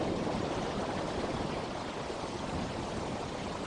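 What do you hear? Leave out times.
Sea surf breaking and washing over flat rock ledges.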